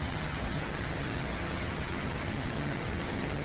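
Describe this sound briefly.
Steady, loud roar of Tortum Waterfall, a 48 m high, 21 m wide fall plunging down a rock cliff.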